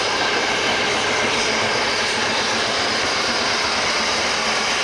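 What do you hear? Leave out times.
Steady drone of a stationary diesel railcar, with the narrow-gauge steam locomotive "Mountaineer" passing close by.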